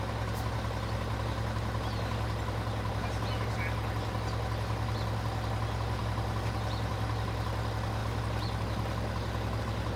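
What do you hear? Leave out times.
Mack MR garbage truck's diesel engine idling steadily, a constant low hum.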